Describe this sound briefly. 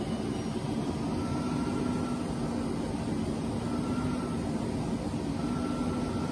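Steady in-flight engine noise of a Snowbirds CT-114 Tutor's turbojet, heard on board, with a strong low hum and a faint higher tone that comes and goes.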